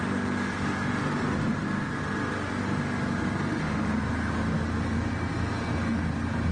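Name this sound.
outboard motor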